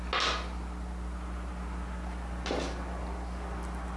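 Plastic primer bottle being opened and handled: a short, sharp noisy burst about a third of a second in and a softer one near three seconds. A steady low hum sits underneath.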